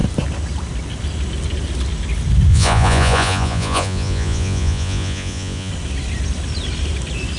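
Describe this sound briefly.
A monkey splashing and swimming in a shallow muddy pond.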